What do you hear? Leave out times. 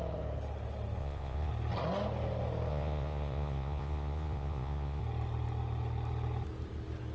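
BMW M5 E61 Touring's 5.0-litre V10, breathing through a KKS race exhaust, idling with a steady drone and revved in sharp blips.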